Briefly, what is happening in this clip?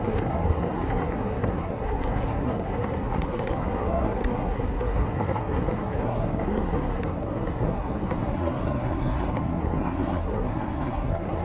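Steady wind rush on a handlebar-mounted action camera's microphone as a road bike rolls along at speed.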